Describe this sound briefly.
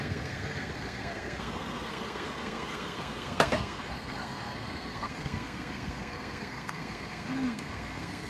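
Wooden pestle pounding chilies, garlic and salt in a mortar: scattered sharp knocks, some in quick clusters, over a steady hiss. The background noise changes abruptly several times, as at edit cuts.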